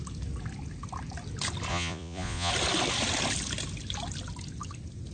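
Creek water draining and splashing out of a plastic mesh tube eel trap as it is lifted and tipped, with a few short splashes and then a louder rush of pouring water about two and a half seconds in that fades to trickling.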